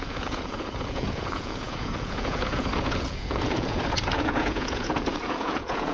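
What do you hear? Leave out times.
Wind rumbling on the microphone, rising and falling in gusts.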